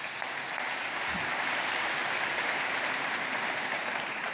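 Audience applauding: a few scattered claps at first, swelling into steady applause that fades away near the end.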